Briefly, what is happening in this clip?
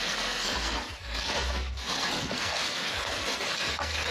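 Large plastic bag full of crisp sand-fried crackers (kerupuk) being handled and shaken: a steady crinkling rustle of plastic and crackers.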